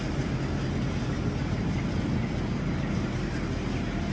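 Steady low mechanical rumble with an even hiss over it: the running ambience inside a broiler chicken shed full of young chickens.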